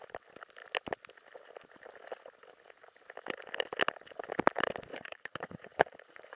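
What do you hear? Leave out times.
Underwater sound inside a submerged fish trap where a swarm of Chinese minnows is feeding, played sped up: a steady watery hiss with many small clicks.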